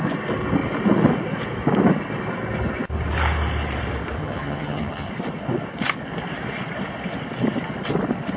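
Wind rushing over the microphone on a fishing boat with sea water around it, a steady noisy haze broken by a few short sharp sounds. A low hum comes in briefly about halfway through.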